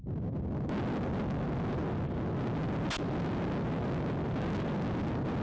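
Heavy wind buffeting the camera microphone: a loud, steady rumbling hiss that overloads the recording, with a single sharp click about two and a half seconds in.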